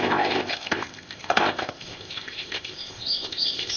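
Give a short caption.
Water splashing and dripping as plastic toy cars and trucks are rinsed by hand in a shallow puddle, in irregular surges, with short knocks of hard plastic.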